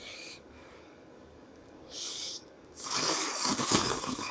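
A person slurping soup-wet noodles, a mix of tofu, konjac and kelp (cheonsachae) noodles in mala broth: two brief breathy sounds, then a long, loud slurp starting about three seconds in.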